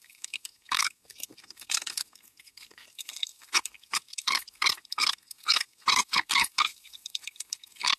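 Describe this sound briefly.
Plastic slotted spatula scraping and tossing chopped onions, celery and sliced bell peppers around a nonstick wok.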